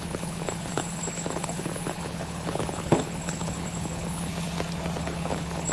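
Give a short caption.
Heavy rain pattering and dripping, with the steady low hum of a loaded Tata lorry's diesel engine running underneath.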